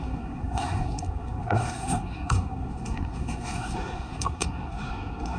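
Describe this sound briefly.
Chef's knife cutting raw lamb testicles on a wooden cutting board: soft slicing and scraping, with a few sharp knocks of the blade striking the board.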